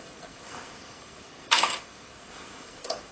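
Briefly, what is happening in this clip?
Scattered light clicks and taps from handling a denim jeans hem and its plastic sewing clips.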